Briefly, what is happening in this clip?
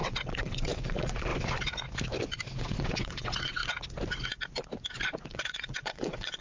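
Close-miked mukbang eating sounds: wet chewing, lip smacks and slurps of soft syrupy sweets.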